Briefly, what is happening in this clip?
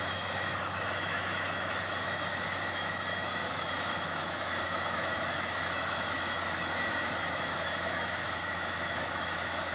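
Truck-mounted borewell drilling rig running loud and steady as it drills.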